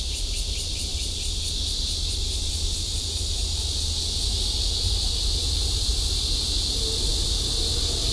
Dayuan Dist., Taoyuan City - Near the airport
Near the airport, traffic sound, Cicada cry, MRT train passes, The plane took off